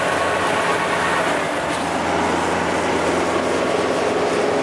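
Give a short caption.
Tractor engine and Valentini Skorpion mulcher rotor running under load, shredding brush.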